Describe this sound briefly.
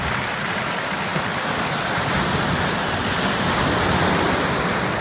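Sea surf breaking on a beach.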